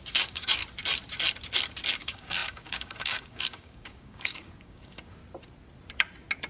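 Hand ratchet wrench clicking in quick runs as a bolt is turned down during engine reassembly. A few single clicks follow about four and six seconds in.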